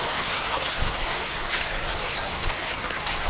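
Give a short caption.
River water running with a steady rushing, broken by uneven low rumbles.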